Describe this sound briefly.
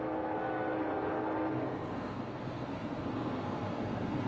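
A GE Dash 9-40CW diesel locomotive blows its air horn in four blasts, long, long, short, long: the grade-crossing signal. The horn's pitch drops as the locomotive passes. After the last blast, the double-stack container cars roll by with a steady noise of wheels on rail and some clickety-clack.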